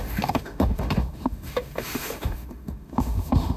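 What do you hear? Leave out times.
Jumper wires being plugged into a plastic solderless breadboard and handled.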